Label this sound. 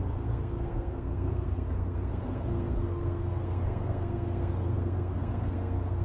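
diesel train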